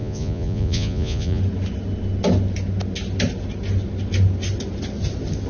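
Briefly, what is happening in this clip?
Irregular sharp metal clinks and scrapes as brake pad parts and the steel mould of a hydraulic brake pad press are handled by hand, over a steady low hum.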